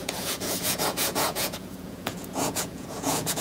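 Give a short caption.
Wax crayon held on its side and rubbed across paper, a faint, irregular run of short back-and-forth scraping strokes as an area is coloured in.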